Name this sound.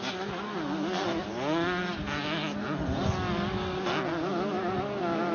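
motorcycle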